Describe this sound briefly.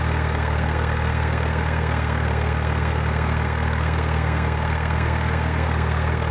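Heavy engine idling steadily, a deep unchanging drone with no revving.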